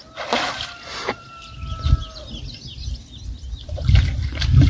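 Outdoor ambience: a drawn-out distant bird call about half a second in, lasting under two seconds, then a low, uneven rumbling noise that grows louder toward the end.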